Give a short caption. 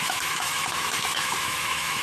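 Onion-spice masala sizzling in a pot under fresh yogurt, a steady hiss with frequent small pops and clicks.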